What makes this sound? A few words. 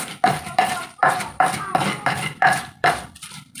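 mortar and pestle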